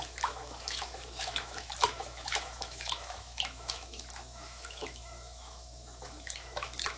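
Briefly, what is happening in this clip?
Spoon stirring a thick, saponifying mixture of oil, lye and lemon-leaf juice in a plastic basin: irregular wet sloshing with frequent small clicks of the spoon against the basin.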